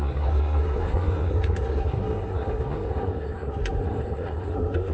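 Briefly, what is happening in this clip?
Semi truck's diesel engine running steadily at low speed, heard inside the cab as the truck creeps forward, a deep continuous rumble.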